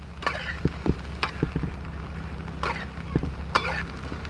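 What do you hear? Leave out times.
Crickets frying in a wok over a wood fire: a metal spatula scrapes and clinks against the pan as they are stirred.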